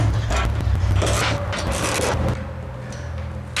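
Hard plastic seat plate being fitted onto a vinyl-covered foam cushion and handled on a workbench: a few short scraping, rubbing noises, then a sharp knock near the end.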